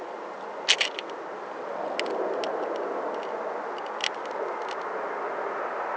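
Steady rushing rumble of distant jet aircraft beside an airport runway, with several sharp clicks: a quick cluster about a second in, then single clicks spread through the middle.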